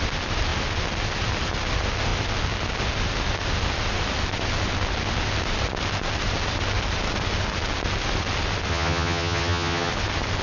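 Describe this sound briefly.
Steady hiss with a low hum underneath and scattered sharp clicks and pops: the noise floor of a silent newsreel transfer that has no soundtrack.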